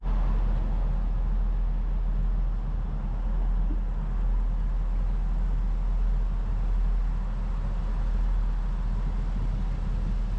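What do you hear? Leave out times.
A car driving on the road: a steady low rumble of tyres and engine.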